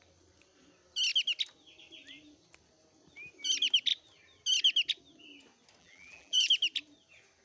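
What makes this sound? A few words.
white-eye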